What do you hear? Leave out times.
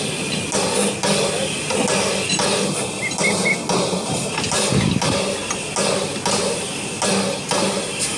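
Narrow-gauge steam locomotive Elf.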